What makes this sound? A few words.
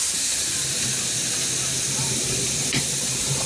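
pneumatic cylinder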